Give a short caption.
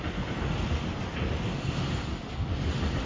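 Running noise of an MTA R211A subway car heard from inside the cabin: a steady rumble of steel wheels on rail, with now and then a click as the wheels cross rail joints.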